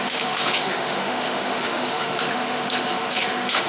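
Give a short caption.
A baby's hand slapping and splashing in the water of a dog water dish, many quick irregular splashes and drips.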